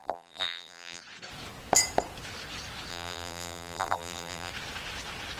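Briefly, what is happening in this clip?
Stone pestle pounding roasted dry spices to powder in a granite mortar for Massaman curry paste.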